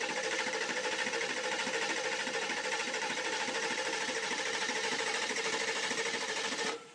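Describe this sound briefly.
Ford 7.3 Powerstroke V8 diesel being cranked on its starter with a glow plug out for a compression test. The cranking has an even, steady rhythm, consistent with the cylinder passing with good compression.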